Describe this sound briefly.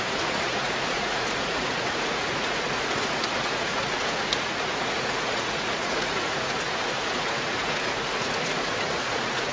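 Steady rain falling on a garden koi pond, an even hiss with a few sharper drop ticks scattered through it.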